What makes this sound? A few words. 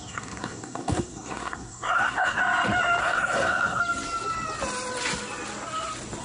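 rooster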